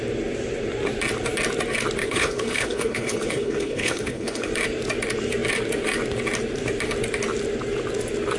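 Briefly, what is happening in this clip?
A Shih Tzu puppy drinking from a hanging water bottle's metal sipper tube.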